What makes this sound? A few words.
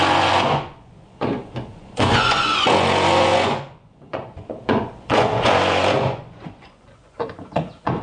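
cordless drill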